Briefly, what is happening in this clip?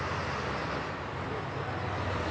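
Truck engine running as a box truck approaches.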